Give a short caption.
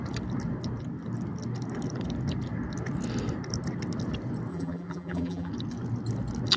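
Small dog faintly chewing and licking food off pavement: a run of quick, irregular wet clicks.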